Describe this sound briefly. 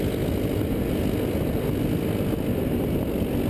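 Go-kart's small petrol engine running steadily at speed, heard from on board the kart.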